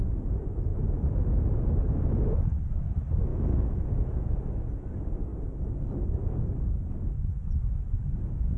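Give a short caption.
Wind buffeting the camera microphone on a tandem paraglider in flight: loud, low, steady noise that thins briefly a few times.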